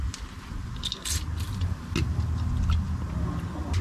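A few sharp clicks and light scrapes of hands working the ABS sensor wire and its plastic clips loose at a front steering knuckle, with one louder click about two seconds in, over a low steady hum.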